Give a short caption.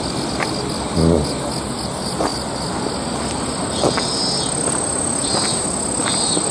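Insects chirring: one steady high-pitched tone with a lower pulsing trill that swells and fades. Irregular footsteps on a path and onto a wooden footbridge.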